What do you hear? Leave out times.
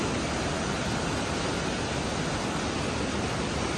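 Whitewater rapids of the Ruskeala waterfalls rushing over rocks, a loud, steady, unbroken rush of water.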